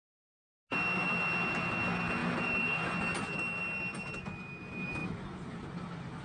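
Steady rumble and hum of a Manila MRT Line 3 train car running, heard from inside the crowded car. After a complete dropout of about a second near the start, a steady high whine joins for a few seconds, and the noise grows quieter about halfway through.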